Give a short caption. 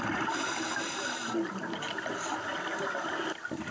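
Scuba diver's breathing heard underwater through the regulator.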